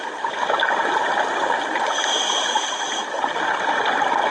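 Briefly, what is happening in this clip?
Scuba diver breathing through a regulator underwater.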